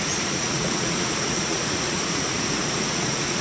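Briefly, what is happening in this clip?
Jungle ambience recording: a steady, high insect drone over the even rush of small rapids.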